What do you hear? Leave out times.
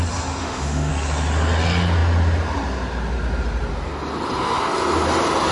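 Heavy diesel truck engine running, its note rising and stepping as it pulls, with a horn sounding.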